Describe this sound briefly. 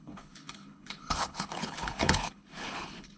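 Clicks, knocks and scraping of circuit boards and plastic casing being handled and fitted back into a Pioneer XDJ-RX controller's chassis.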